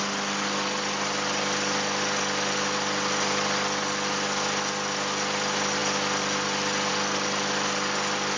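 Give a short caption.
Walk-behind lawnmower's small single-cylinder engine starting on its first cold start with a newly replaced ignition coil module, a sign that spark is restored.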